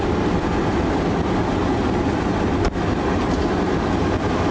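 Steady rumble and rush of road and wind noise inside a moving car's cabin, briefly dropping out about three seconds in.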